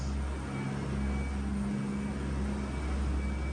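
Steady, loud low rumble with a constant droning hum from an idling engine.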